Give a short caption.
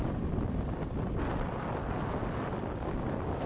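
Wind buffeting the microphone over steady road and engine noise from a vehicle moving along the road.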